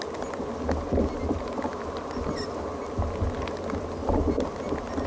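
Water lapping against a fishing kayak's hull, with wind rumbling on the microphone and a few faint clicks of gear being handled.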